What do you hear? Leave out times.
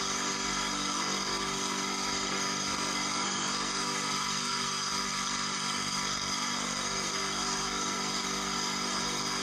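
Refrigerator running.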